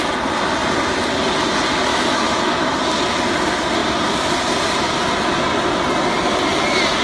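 Harrier jump jet's Rolls-Royce Pegasus vectored-thrust turbofan, a loud steady jet roar as the aircraft hovers with its exhaust blasting downward. A faint wavering whistle rides on top near the end.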